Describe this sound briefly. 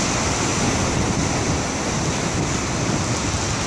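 Big ocean waves breaking on a rocky shore.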